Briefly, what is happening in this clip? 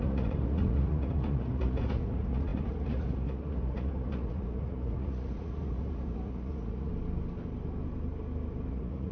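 Scania N230UD Enviro400 double-decker bus's five-cylinder diesel engine running as the bus drives along, heard from inside the passenger saloon as a steady low drone with occasional knocks.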